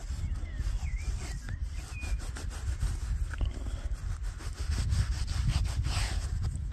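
Rubbing and rustling handling noise close to the microphone over a low rumble, with a broader rustle about five and a half seconds in. A few faint bird chirps come in between a half and one and a half seconds in.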